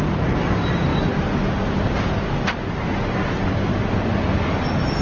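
Steady road-traffic rumble with a vehicle engine running close by, a single sharp click about halfway through, and a thin high tone coming in near the end.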